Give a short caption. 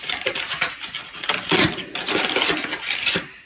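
A feeding bottle's packaging being torn open and handled: irregular crinkling, rustling and tearing with sharp clicks.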